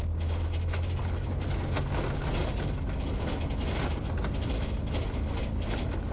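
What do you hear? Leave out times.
Daihatsu Feroza's engine running with a steady low drone while driving a bumpy dirt track, heard from inside the cabin. Frequent short knocks and rattles come from the body over the ruts.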